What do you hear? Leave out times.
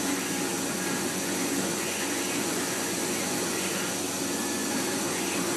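OMNI CNC router engraving a wood board: the spindle runs with a steady whine over the even noise of the cutting and of the dust-extraction vacuum drawing through its hose.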